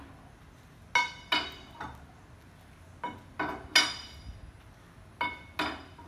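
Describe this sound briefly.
Steel valve bar clanking on a 2-inch plug valve as it is set on and pulled round, stroke by stroke, to turn the plug down until it seats.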